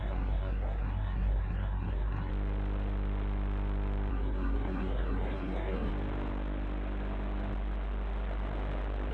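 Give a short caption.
Motors and propellers of an Arfun 90mm micro racing quadcopter heard through its onboard camera's microphone, loud and continuous: a steady low buzz with a higher whine that rises and falls in pitch as the throttle changes.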